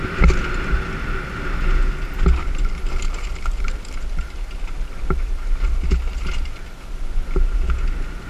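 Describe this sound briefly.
Specialized Demo 8 downhill mountain bike riding down a rough dirt singletrack: rumble of the trail and wind on the microphone, rising and falling, with sharp knocks and rattles from bumps.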